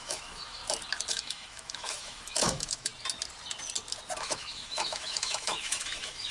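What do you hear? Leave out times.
Utility knife blade working through a rubber exhaust hanger: soft, uneven scraping and rasping broken by many small clicks and three sharp, louder knocks.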